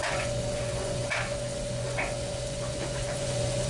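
Pieces of raw sliced bacon dropped by hand into a nonstick pot: three short taps about a second apart, the second the loudest, over a steady low hum.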